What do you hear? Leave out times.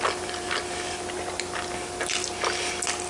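Close-up eating sounds of creamy fettuccine alfredo: wet chewing with many short mouth clicks, and a few hissy slurps as noodles are sucked in. A steady faint hum runs underneath.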